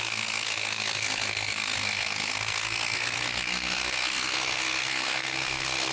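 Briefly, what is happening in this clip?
Tractor's diesel engine running loud at high revs.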